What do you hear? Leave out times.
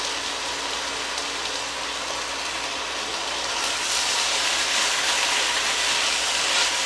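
Thin-sliced beef searing in hot oil in a pot, a steady sizzle with a spatula stirring through it.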